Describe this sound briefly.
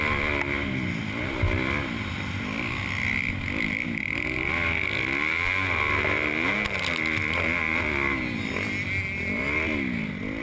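Honda CRF250 single-cylinder four-stroke motocross engine with a Yoshimura exhaust, ridden hard: the revs climb and drop again and again as the rider accelerates, shifts and rolls off for corners. Heard from the rider's helmet, with a steady high hiss over the engine.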